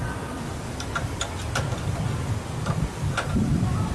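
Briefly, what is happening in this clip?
Irregular sharp metallic clicks and taps, about seven of them, as tools and alternator rotor parts are handled during repair work.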